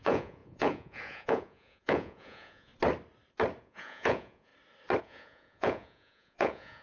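Repeated hammer blows on a concrete garage post and panel: about eleven sharp, evenly spaced strikes, roughly one and a half a second, working the section loose.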